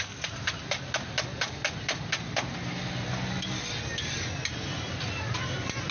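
Eggs being beaten by hand in a steel bowl: the utensil clinks against the metal in a quick, even rhythm of about four strokes a second, stopping about two and a half seconds in. After that, steady background noise with a low hum.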